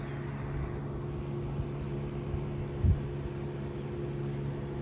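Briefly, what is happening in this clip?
Steady low mechanical hum made up of several held tones, like a running motor or ventilation unit.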